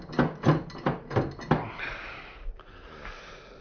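A quick run of sharp knocks and clanks, about eight in the first two seconds, from the metal gearbox housing of a rotary tiller being worked by hand as it refuses to come off. Then a softer rustle.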